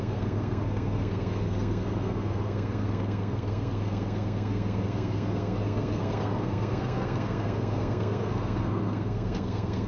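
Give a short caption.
Ride-on miniature train running steadily along its track: a constant low drone from the locomotive with the rumble of the cars rolling on the rails.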